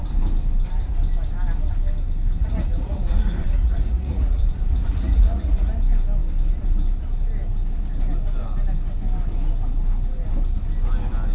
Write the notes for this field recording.
from Fuzhou Station to Shulin Station, In railcar, Binaural recordings, Sony PCM D50 + Soundman OKM II